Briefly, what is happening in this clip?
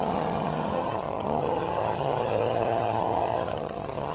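Small lawn-equipment engine running at high speed.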